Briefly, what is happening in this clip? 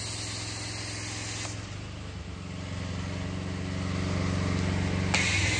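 Pressure washer running with a steady engine hum while its foam cannon sprays soapy foam in hissing stretches.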